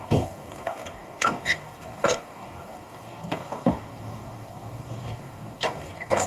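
Scattered light clicks and knocks, about seven in all, of hands working a plastic ignition coil and its connector loose from a Honda Civic's engine valve cover.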